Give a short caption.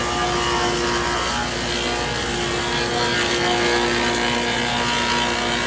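Whitney thickness planer running with a steady motor hum, its cutterhead planing boards with a loud rushing noise.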